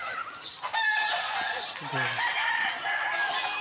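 A rooster crowing: one long crow that starts suddenly about a second in and runs on for nearly three seconds.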